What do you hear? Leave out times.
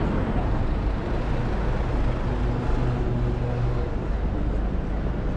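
Street traffic: a double-decker bus and cars running past with a deep, steady engine rumble, and passers-by talking.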